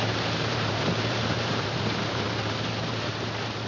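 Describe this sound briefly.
Geringhoff Mais Star Horizon corn header on a Claas Tucano 440 combine harvesting maize: a dense rushing crackle of dry stalks and leaves being pulled through the row units, over a steady low hum from the machine.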